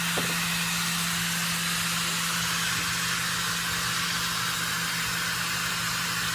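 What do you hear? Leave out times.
Build-A-Bear air-bath station blowing air from its nozzles onto a plush toy to clean off loose fluff: a steady rushing hiss over a motor hum.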